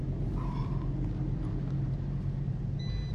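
Steady low hum of a BMW car's cabin on the move, with a short sharp click near the end.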